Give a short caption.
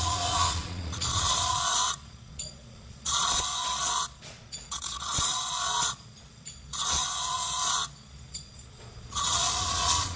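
Motor-driven grinding wheel grinding metal motorcycle brake shoe castings held against it.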